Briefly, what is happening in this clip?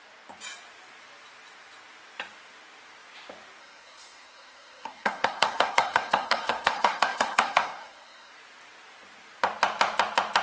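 Chinese chef's knife (cleaver) chopping through garlic cloves onto a wooden chopping block, cutting them into thin slices.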